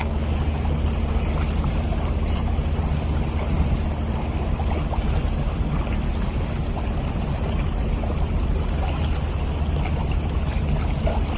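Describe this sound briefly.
Small sea waves washing and lapping against the rocks at the shoreline, over a steady low rumble.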